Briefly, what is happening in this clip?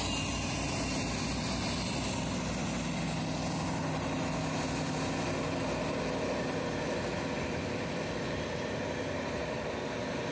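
A pair of Dv12 diesel-hydraulic locomotives droning under load as they haul a loaded timber train.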